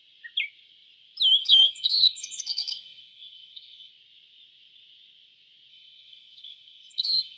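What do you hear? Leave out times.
A bunting singing.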